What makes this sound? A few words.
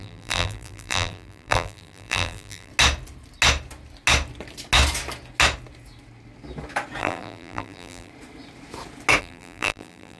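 hammer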